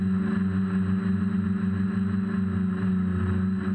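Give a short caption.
DJI F450 quadcopter's brushless motors and propellers humming steadily in flight, heard from the GoPro on its frame, with a thin high whine over the hum.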